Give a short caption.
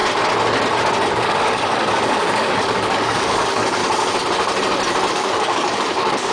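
Mine-train roller coaster climbing its chain lift hill: a long, steady mechanical clatter from the train and lift.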